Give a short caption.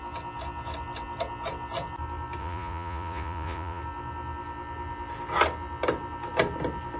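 Small metal clicks and clinks of wire terminals being fitted onto a railroad signal relay's threaded terminal posts.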